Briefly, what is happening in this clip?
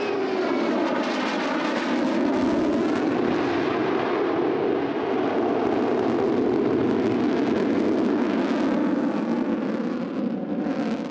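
Lockheed Martin F-35A fighter's single jet engine running in afterburner during display passes.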